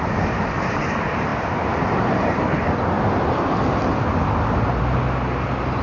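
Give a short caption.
Steady road traffic noise: the rush of passing cars and tyres over a low engine hum.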